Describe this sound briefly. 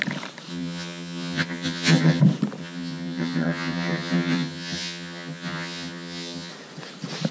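Close, irregular crunching and scuffing of snow with fabric rustling as a person kneels and pushes a gloved hand into the snow while handling a fabric sack.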